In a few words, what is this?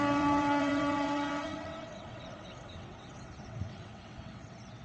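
train horn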